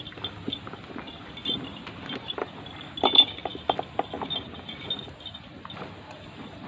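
Cow being milked by hand: jets of milk squirting into a partly full steel pail in quick uneven strokes, with a run of several sharper strokes about three seconds in.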